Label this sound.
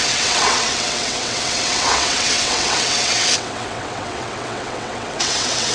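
spray gun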